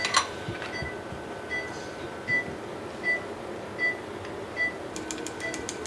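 Operating-room patient monitor beeping in time with the pulse: a short high beep about every three-quarters of a second, over a steady equipment hum. A knock comes about half a second in, and a fast run of clicks near the end.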